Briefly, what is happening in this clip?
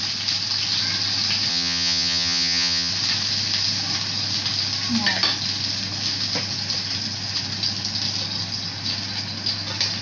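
Whole fish frying in hot oil in a nonstick pan, giving a steady sizzle.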